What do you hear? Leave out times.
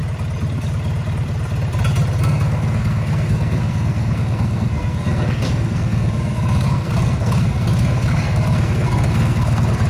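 Mahindra 585 DI tractor's four-cylinder diesel engine running steadily as the tractor is driven slowly.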